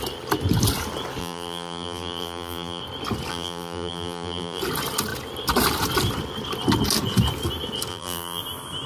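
A chorus of frogs calling in a steady, high, rapid trill, with scattered knocks and rustles of handling in the boat.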